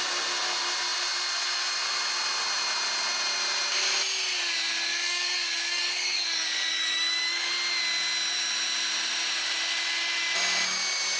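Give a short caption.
Corded electric drill running continuously with an abrasive wheel pressed against the bare aluminum boat hull, a high motor whine over a steady scouring grind. The whine shifts in pitch a few times.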